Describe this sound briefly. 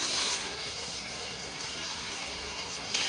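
Loud, steady metallic rumble and clatter of steel-ball production-line machinery, from the motor-driven steel bar feeding conveyor.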